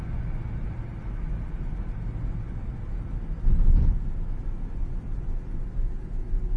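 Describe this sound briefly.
Steady low rumble of a car's road and engine noise heard from inside the cabin.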